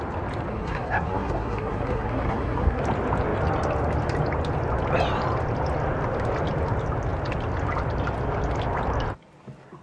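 Steady outdoor background noise with waterfowl calling through it. The sound drops away suddenly near the end to a quiet room.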